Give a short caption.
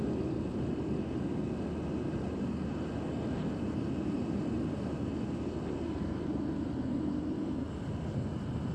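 Motorcycle running steadily at cruising speed, its engine drone mixed with a constant rush of wind and road noise from riding.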